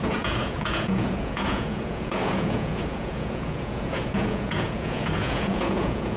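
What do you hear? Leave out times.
Dishes, trays and pans clattering and knocking together at irregular intervals over a steady kitchen background noise.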